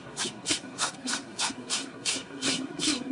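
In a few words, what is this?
paintbrush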